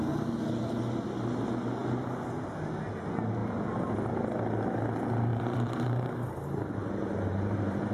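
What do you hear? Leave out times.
Scania V8 truck engines passing one after another, among them a 164 with its 16-litre V8 and a 143H 450 with its 14-litre V8, with a deep exhaust note. The engine note climbs and drops several times as the trucks pull through the gears.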